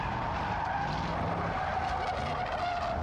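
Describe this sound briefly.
Several Ford Crown Victoria stock cars' V8 engines running together through a turn of a dirt oval. The engine note drones and falls slowly in pitch.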